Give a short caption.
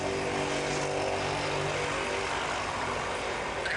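A Cessna 208B Grand Caravan's PT6A-114A turboprop winding down after shutdown.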